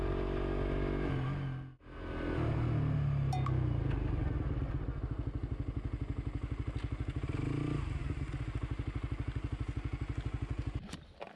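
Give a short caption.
Suzuki GSX-S125's single-cylinder four-stroke engine running loudly, its pitch rising and falling several times as the revs change.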